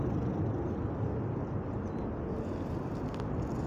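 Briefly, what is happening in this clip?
Cat purring steadily close to the microphone: a continuous low rumble.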